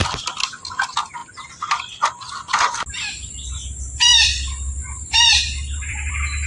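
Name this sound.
parakeet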